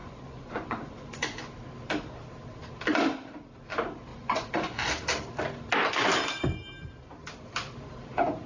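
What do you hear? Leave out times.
Scattered clicks, taps and cracks from a screwdriver and small pry bar worked into the flange seam of a fiberglass mold, prying the mold halves apart.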